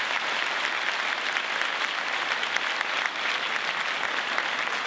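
Audience applauding steadily: a dense, even clapping from a large crowd.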